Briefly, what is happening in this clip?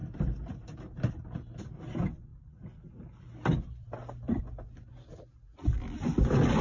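Hard plastic tool cases being shifted and handled on a shelf, with irregular knocks and clattering.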